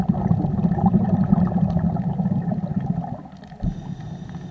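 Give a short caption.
Scuba regulator exhalation heard underwater.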